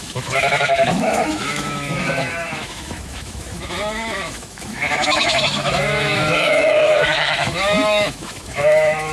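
A flock of Zwartbles ewes and lambs bleating: a run of overlapping calls, some deep and some high, loudest about six and a half seconds in.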